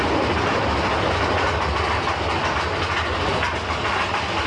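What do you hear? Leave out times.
A steady rumble and rattle of a vehicle in motion.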